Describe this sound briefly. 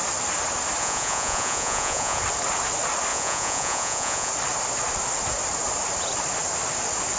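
A small 3 kW wind turbine's rotor spins in the wind, giving a soft rushing that swells and fades slowly with the gusts. Over it sits a steady high-pitched hiss, the loudest sound throughout.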